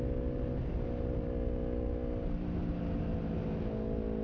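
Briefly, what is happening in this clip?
Yamaha R25's parallel-twin engine through an aftermarket 3Tech Racing Evolution exhaust, heard from the rider's seat while riding.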